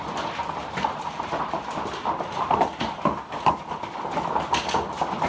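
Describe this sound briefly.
Hailstones pelting down on roofs and ground: a dense, irregular clatter of hard impacts.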